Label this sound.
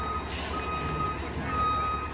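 backup alarm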